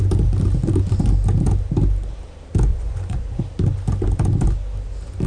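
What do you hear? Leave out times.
Computer keyboard typing.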